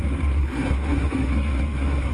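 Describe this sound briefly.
Steady in-flight noise of an open-frame ultralight aircraft: a loud, even rush with a deep rumble underneath, unchanging throughout.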